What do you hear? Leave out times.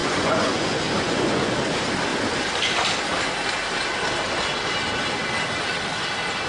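GB Railfreight class 73 locomotive and its rake of rail-head treatment water tank wagons passing.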